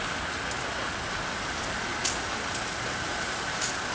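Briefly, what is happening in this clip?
Steady outdoor street ambience: a broad rushing noise with a low rumble, a faint steady high whine and a few light ticks.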